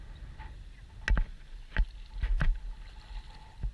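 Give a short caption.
Shallow water splashing and sloshing in a string of sharp, irregular splashes over a low wash of moving water.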